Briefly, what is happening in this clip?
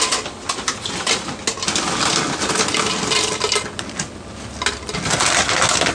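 Pork rinds (chicharrones) tipped from a plastic bag into a plastic blender cup: light, irregular ticks and patter as the pieces drop in.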